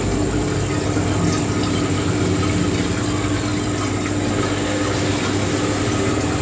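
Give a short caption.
Saltwater aquarium's water circulation.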